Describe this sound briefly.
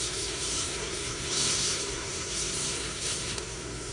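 Luminess Air makeup airbrush spraying eyeshadow in several hissing bursts over the steady hum of its running compressor.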